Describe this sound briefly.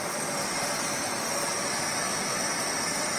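Laser cutting machine running as it cuts a logo: a steady, even whirring hiss with a few faint constant tones.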